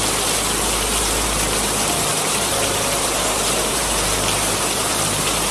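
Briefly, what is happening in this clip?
Steady rain falling.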